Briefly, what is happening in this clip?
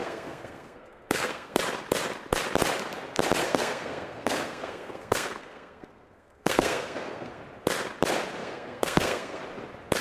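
Argento Cobalt firework battery firing.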